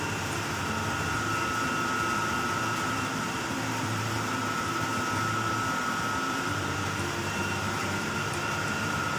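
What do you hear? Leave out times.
Electric-motor-driven condenser water pumps running: a loud, steady machine hum with a high whine held throughout.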